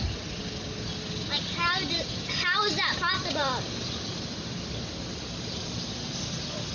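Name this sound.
voice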